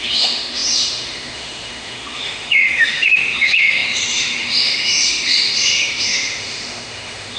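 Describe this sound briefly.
Small birds chirping and twittering.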